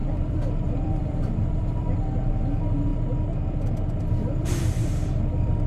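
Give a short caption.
Isuzu Erga CNG city bus heard from inside the cabin, its natural-gas engine and drivetrain running with a steady low rumble.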